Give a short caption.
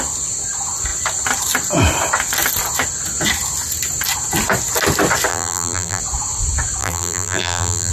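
Scattered small clicks and crackles of shattered windshield glass being picked and scraped out of a JCB 3DX backhoe cab frame with a hand tool.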